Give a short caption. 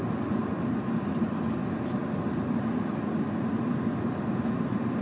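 Steady motor-vehicle noise, a car's engine and road sound running evenly.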